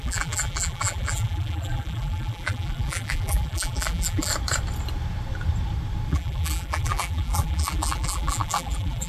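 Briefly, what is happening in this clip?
Light clicks and ticks of small tools on a Samsung Galaxy phone's internal screws and metal plate during disassembly, coming in scattered clusters over a low steady hum.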